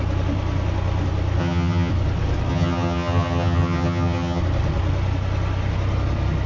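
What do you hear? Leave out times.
Universal U445 DT 4x4 tractor's four-cylinder diesel engine running steadily, heard from inside the cab.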